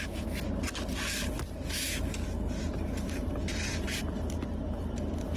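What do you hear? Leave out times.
Irregular scraping and rubbing of a hand handling a phone against its mount, over the steady low rumble of a car heard from inside the cabin.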